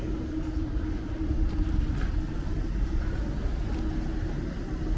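A motor vehicle running close by in street traffic: a steady low rumble with a constant hum.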